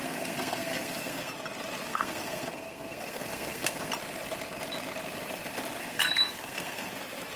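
Electric kitchen machine's motor running steadily while it works the minced-meat mixture, with a steady hum. A brief clink about six seconds in.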